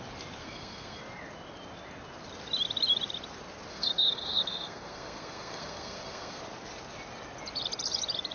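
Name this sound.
bird song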